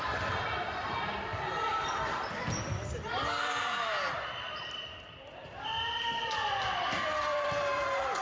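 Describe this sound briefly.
Indoor volleyball rally in an echoing sports hall: the ball thudding off players' arms and hands.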